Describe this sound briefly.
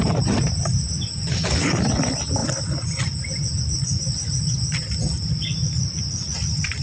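A steady, high-pitched chorus of insects, several trilling tones layered, one of them pulsing.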